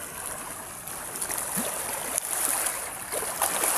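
Small, gentle sea waves washing along a shallow shoreline: a steady rush of water noise that swells and eases.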